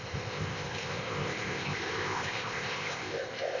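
A field of sport mod dirt-track race cars running their engines together as they circle the track, a steady blended engine noise. An announcer's voice comes in near the end.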